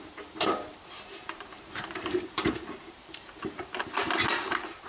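Scattered clicks and knocks of a steel ammo can being handled, with a quick run of sharper metallic clicks about four seconds in.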